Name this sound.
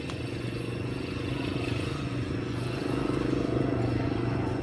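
engine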